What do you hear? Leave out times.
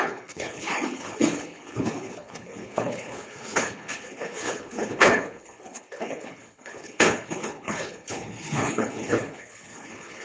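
Cardboard shipping carton being opened by hand: packing tape cut and pulled off, with irregular rustles, scrapes and knocks of the cardboard.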